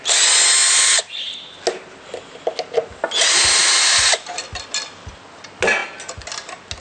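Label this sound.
cordless drill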